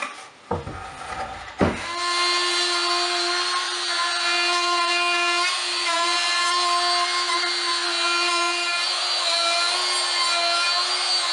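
A sharp knock about one and a half seconds in, then a DeWalt compact trim router with a surfacing bit running steadily as it is pushed across a walnut slab on a router sled to flatten it, with an even, high motor whine.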